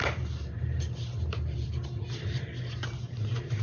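Plastic movie cases being handled: one sharp click just after the start, then light rubbing and shuffling, over a low steady hum.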